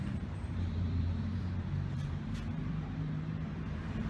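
A motor vehicle engine running close by: a steady low hum over street traffic noise.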